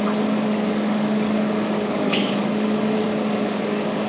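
Steady low electrical hum, with a single faint tick about two seconds in.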